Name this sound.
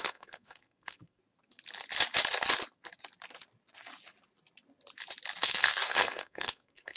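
foil wrapper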